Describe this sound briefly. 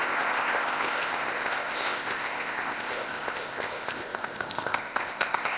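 Audience applauding.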